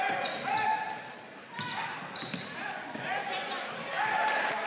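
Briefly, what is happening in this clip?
Basketball crowd in a gymnasium, many voices shouting and cheering over one another, with a basketball bouncing on the hardwood court in the hall's echo.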